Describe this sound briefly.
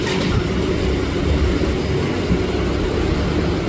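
Steady low rumbling roar of a gas burner under a wok of frying oil.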